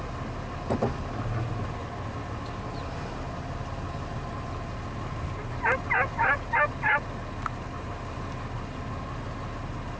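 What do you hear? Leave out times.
Wild turkey hen yelping.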